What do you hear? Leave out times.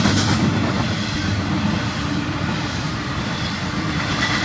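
Florida East Coast Railway intermodal freight cars, double-stacked containers and trailers on well cars, rolling past at speed. A steady rumble and clatter of steel wheels on the rails, swelling and easing slightly as the cars go by.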